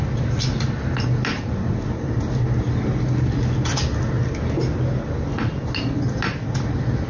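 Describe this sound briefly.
Eating by hand at a table: fingers scraping rice off a glass bowl, with scattered light clicks and clinks of glassware and mouth sounds of chewing. A steady low hum runs underneath.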